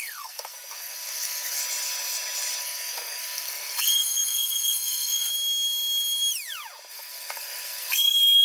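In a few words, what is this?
router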